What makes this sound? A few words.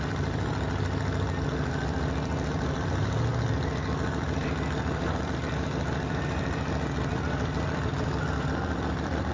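truck engine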